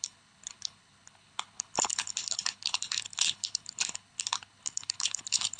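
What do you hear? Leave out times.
Fingers handling and peeling the crinkly plastic wrapper of a lollipop: quiet, scattered sharp crackles and clicks.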